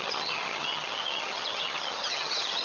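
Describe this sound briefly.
Songbirds singing: a dense run of short chirps and trills from several birds, over a faint steady outdoor hiss.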